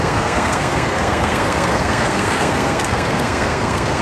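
River water flowing past, a steady, even rush of moving water.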